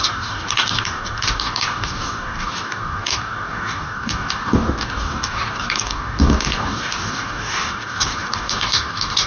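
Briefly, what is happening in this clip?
Origami paper being folded and creased by hand: irregular crisp crackles and rustles as the fingers press and smooth the folds, over a faint steady hiss.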